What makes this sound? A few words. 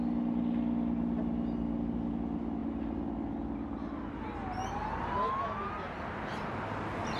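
truck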